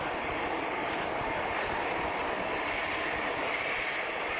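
Chennai Metro train running, heard from inside the carriage: a steady rumble of the wheels on the rails with a thin, steady high whine over it.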